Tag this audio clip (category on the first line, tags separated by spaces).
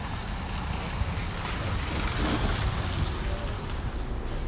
Sound effects > Vehicles
bus tires